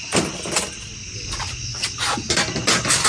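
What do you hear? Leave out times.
Insects chirping steadily in the grass, with scattered knocks and clatters of camping gear being handled and set down.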